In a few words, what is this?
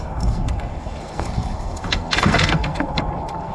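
fishing rod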